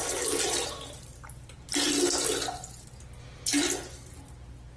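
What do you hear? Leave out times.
Toilet flushing.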